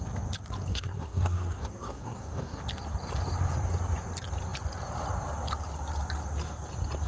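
A person chewing a mouthful of raw pork blood salad with cooked offal close to the microphone: wet smacking with many small clicks.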